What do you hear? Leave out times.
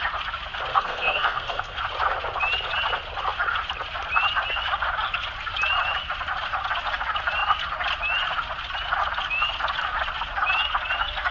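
Wood frog chorus: a dense mass of overlapping duck-like clucking calls.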